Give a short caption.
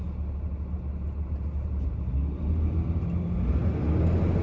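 Car engine and road noise heard from inside the cabin while driving.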